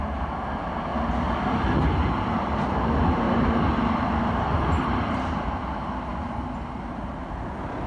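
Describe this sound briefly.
Road traffic with a tram: cars drive past close by on a street with tram tracks while a tram comes up along the street track.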